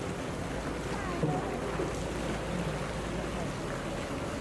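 A steady rushing hiss with faint voices talking in the background, and a single soft knock about one and a half seconds in.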